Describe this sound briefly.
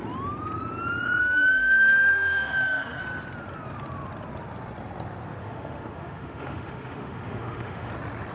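Motorcycles passing on a highway one after another, engines running steadily, with a siren wailing over them.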